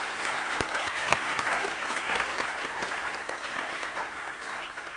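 Audience applauding, heard faintly, the clapping dying away toward the end.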